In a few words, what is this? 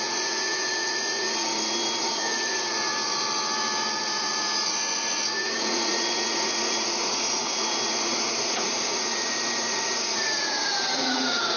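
table saw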